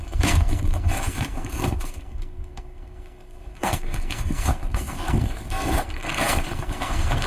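Packing tape on a cardboard box being torn open with a pen, with two sharp snaps about half a second and three and a half seconds in, and cardboard and plastic packing rustling and crinkling in between.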